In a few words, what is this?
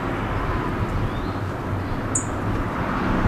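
bird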